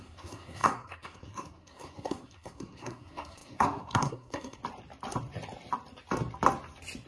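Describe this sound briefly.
Rottweiler puppy eating a wet rice-and-vegetable mash from a stainless steel bowl.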